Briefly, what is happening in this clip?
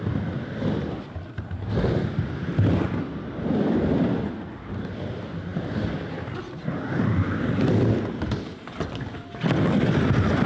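Skateboard wheels rolling over a wooden bowl, the rumble swelling and fading as riders carve up and down the walls.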